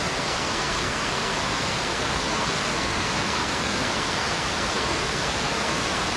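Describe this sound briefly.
Steady rushing of Amicalola Falls' cascading water.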